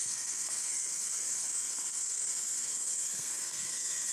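V911 fixed-pitch RC helicopter flying at a distance: a thin, steady high motor whine under a steady high hiss.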